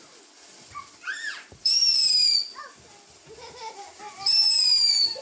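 Fountain firework spraying sparks with a faint hiss, and twice letting out a loud, high whistle lasting under a second that drops slightly in pitch.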